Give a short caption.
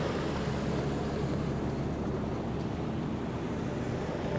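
Two SUVs, a Toyota 4Runner and a Lexus GX, drive along a dirt trail. Their engines and tyres on the dirt grow steadily louder as they approach.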